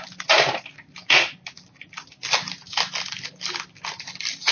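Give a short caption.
Hands tearing open a cardboard trading-card box and handling the packaging and its tin: irregular tearing, crinkling and rustling with scattered clicks, in short bursts.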